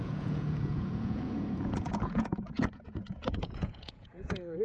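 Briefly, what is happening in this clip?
Yamaha personal watercraft (jet ski) running at speed over choppy water, its engine pitch rising and falling with the throttle over the rush of water and spray.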